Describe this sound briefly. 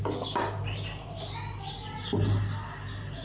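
Wooden spatula knocking and scraping against the side of an aluminium pot as milk kheer is stirred.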